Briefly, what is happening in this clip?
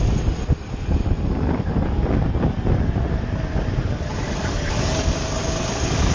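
Go-kart engine running hard as the kart laps the circuit, heard from on board with the rush of wind and the other karts around it, a few short higher squeals coming and going.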